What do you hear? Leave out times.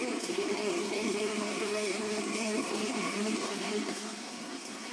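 Heatline gas boiler starting up as its control panel is worked: a click.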